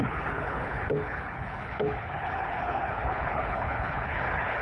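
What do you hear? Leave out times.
An axe chopping into a log.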